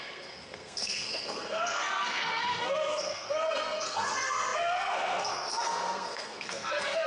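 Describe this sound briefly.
Basketball bouncing on a hardwood court during live play, with players calling and shouting over it. The sound carries the boomy reverberation of a large sports hall.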